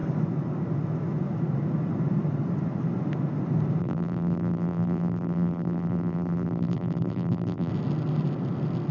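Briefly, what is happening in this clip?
Steady cabin noise of a jet airliner in cruise: an even, low rumble of engines and airflow heard inside the cabin.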